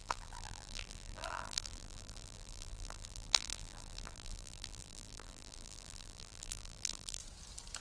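A car fire burning, crackling with scattered sharp pops, the loudest about three seconds in, over a steady low rumble.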